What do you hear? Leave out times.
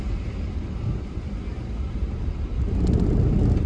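Car driving on city streets.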